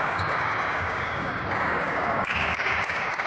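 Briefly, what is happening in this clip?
Table tennis ball taps echoing in a large sports hall, a few sharp clicks over steady hall noise.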